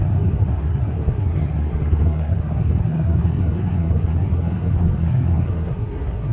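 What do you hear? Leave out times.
Engine and road noise heard inside a moving passenger van's cabin: a steady low drone that swells and eases with the van's speed.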